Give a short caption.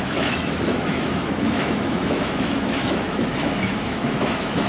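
Passenger coaches of a departing train rolling slowly past, with a steady rumble of wheels on rails.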